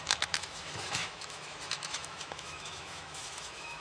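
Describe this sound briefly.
Light crackling and rustling of a sheet of origami paper being folded and pressed by hand, in short irregular bursts.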